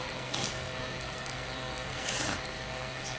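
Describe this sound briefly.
Steady low electrical hum of room tone.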